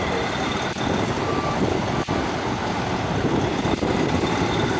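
Heavy construction machinery diesel engines running steadily, with a brief faint beep about one and a half seconds in and a few faint knocks.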